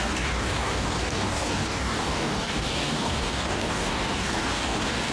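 Shallow rocky stream trickling over stones, a steady even rush of water.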